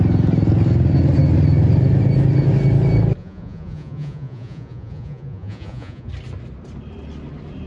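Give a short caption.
Road traffic.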